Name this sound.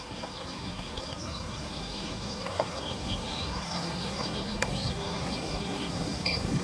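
RC airplane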